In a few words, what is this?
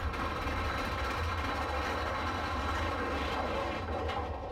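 roller coaster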